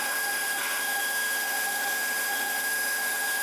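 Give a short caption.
Jet wood lathe running steadily, its motor giving a constant high whine over a hiss as it spins a wooden needlefish lure blank.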